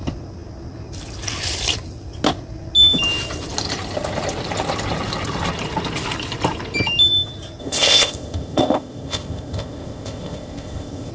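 Water poured into a rice cooker's inner pot over rice, eggplant and ground beef, a steady pour lasting about four seconds. Sharp knocks come just before the pour and again near the end.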